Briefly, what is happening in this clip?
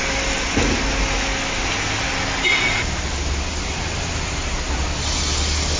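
Honda Brio hatchback driving off slowly: a low engine rumble over a steady hiss.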